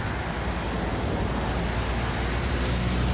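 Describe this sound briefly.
A motor vehicle approaching: low engine hum and road noise growing steadily louder.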